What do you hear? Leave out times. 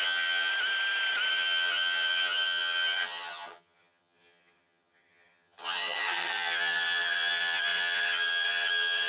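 Makita cordless portable bandsaw with an 8–10 teeth-per-inch blade running and cutting through square metal tube: a steady high whine that sags a little in pitch each time the blade takes the load.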